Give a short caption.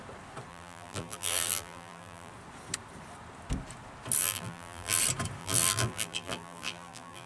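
Ratchet wrench clicking in short spells as bolts are loosened, with scattered small metallic clicks and knocks between.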